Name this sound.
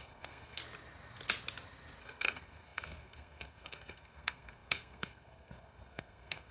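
clicks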